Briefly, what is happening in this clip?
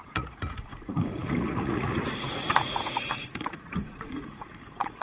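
Underwater sound of a scuba diver breathing through a regulator.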